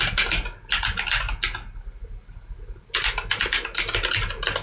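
Computer keyboard typing: two quick runs of keystrokes separated by a pause of about a second and a half.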